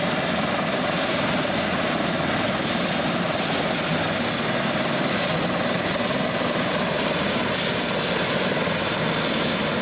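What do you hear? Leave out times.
Airbus EC145 T2 helicopter running on the ground with its rotors turning: the twin turboshaft engines whine over the rotor noise at a steady level.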